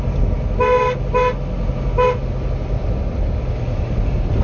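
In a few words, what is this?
car horn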